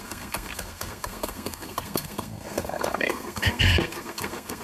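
Small wire whisk stirring a bowl of dry seasoning mix: a quick run of light clicks and a grainy scratching as the wires tap the bowl and sweep through the salt and spices.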